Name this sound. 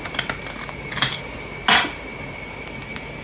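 cosmetic bottle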